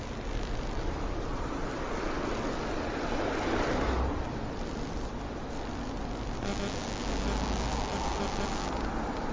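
Wind rumbling on the microphone of a bicycle ride, over road traffic; a vehicle passes, swelling and dropping away about three and a half seconds in.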